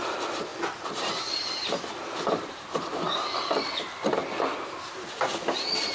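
Fuel being poured from a can spout into a tractor's filler neck: irregular glugs, small clicks and knocks of the spout against the neck, with three brief high chirps about two seconds apart.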